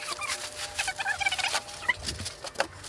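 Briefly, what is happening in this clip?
A floor-standing loudspeaker wrapped in a plastic bag being worked out of its tall cardboard box: dense crinkling of the plastic and rubbing and scraping against the cardboard, with a few short squeaks.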